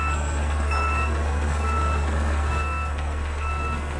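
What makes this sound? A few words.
reversing alarm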